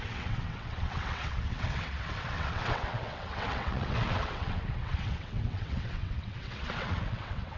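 A small sailboat's bow wave rushing and splashing as the hull cuts through the sea, the hiss of the water swelling and fading in surges. Wind buffets the microphone underneath.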